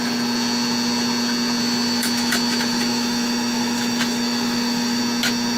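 A few faint, sharp clicks from a hook pick working the pins of a Euro cylinder lock, over a steady electrical hum.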